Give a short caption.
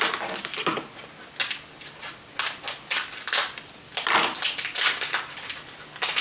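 Foil blind-bag wrapper being torn open and crinkled by hand, in several bursts of crackling with short quiet gaps between them.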